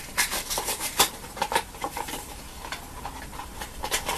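A small cardboard blind-box carton being handled and its flap pulled open: scattered light taps, clicks and rustles of card, with a cluster of them near the end.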